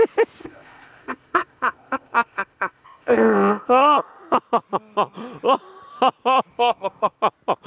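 A person laughing hard in quick, repeated bursts of high-pitched 'ha's, with a couple of longer drawn-out laughs in the middle, reacting to a snow-tube wipeout.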